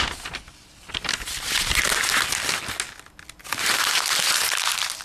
Paper being shuffled around, pencils being rolled on a table, and misc. office equipment being handled on a table. Useful for cropping out one or two sounds for your projects. I created this as foley for a stop-motion film project. I'll also upload a few individual sounds cut from this roll.